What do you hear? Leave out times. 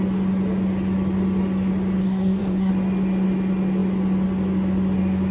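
Steady machine hum with one strong low tone and an even fan-like hiss.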